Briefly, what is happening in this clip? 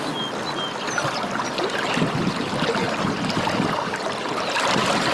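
River water flowing and rippling close by, a steady, shifting rush of current.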